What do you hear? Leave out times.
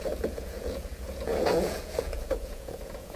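Steady low rumble with wind buffeting the microphone inside a stationary race car's cockpit.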